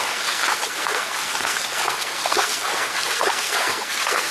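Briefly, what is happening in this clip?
Horses' hooves splashing through a shallow river: a steady run of irregular sloshing splashes over the sound of flowing water.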